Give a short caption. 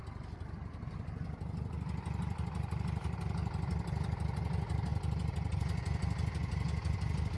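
1967 VW Kombi's stock 1500 air-cooled flat-four engine idling steadily.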